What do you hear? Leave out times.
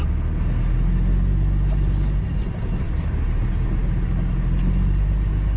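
Cummins ISX diesel engine of a 2008 Kenworth W900L, heard from inside the cab, running at low revs as the truck creeps forward, its deep rumble rising and falling slightly.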